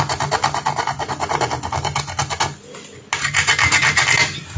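A pointed metal tool scraping rapidly back and forth across the solder side of a printed circuit board, in quick even strokes. It stops briefly a little under three seconds in, then resumes louder and harsher for about a second.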